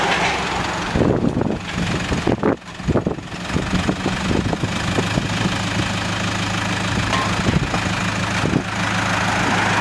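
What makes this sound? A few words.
car exhaust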